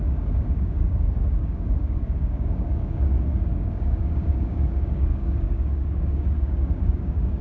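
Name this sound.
car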